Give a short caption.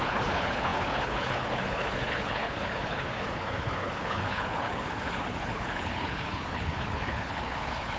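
Steam train moving away along the track: its running noise slowly fades.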